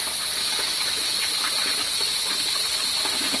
華龍巷, 魚池鄉, Nantou County - Upstream streams
Cicadas cry, Bird sounds, Small streams
Zoom H2n MS+XY